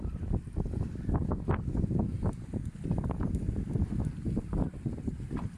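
Gusty wind buffeting the microphone on a boat in choppy water, with the splash of waves against the hull.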